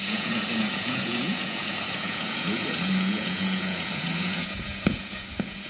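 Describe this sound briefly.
Sony CFS-1110S radio's speaker giving static hiss, whistles and warbling snatches of broadcast as its tuning gear is turned by hand across the band.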